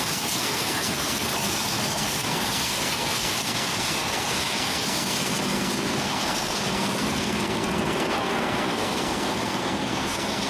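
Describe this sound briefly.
A train passing close by.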